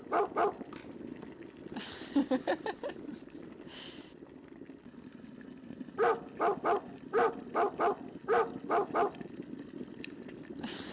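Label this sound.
dog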